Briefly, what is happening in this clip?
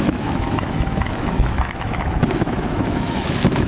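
Fireworks display.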